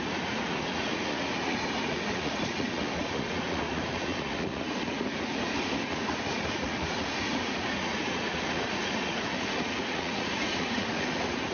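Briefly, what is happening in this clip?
Rajdhani Express passing at speed behind a WAP-7 electric locomotive.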